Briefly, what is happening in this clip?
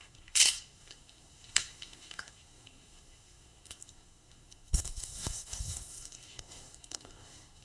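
Small handling sounds of machine screws and 3D-printed plastic parts as a fan adapter is screwed together.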